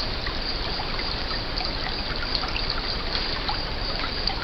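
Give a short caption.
Shallow woodland stream trickling steadily over stones, with a few faint high chirps now and then.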